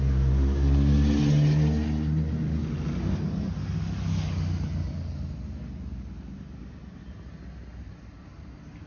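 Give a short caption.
Road traffic passing close by: vehicle engines going past on the street.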